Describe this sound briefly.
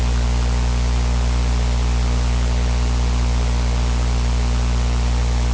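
Loud, steady electrical mains hum with several low pitches stacked, over a layer of hiss.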